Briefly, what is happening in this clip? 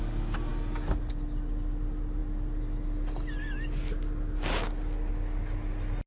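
A steady low hum of a running motor or engine.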